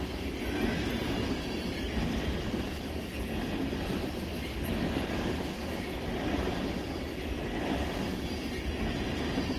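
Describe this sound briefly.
Empty ethanol tank cars of a freight train rolling past close by: a steady rumble with a rhythmic clatter of wheels over the rail joints.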